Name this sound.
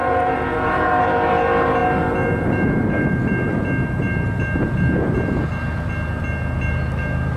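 train horn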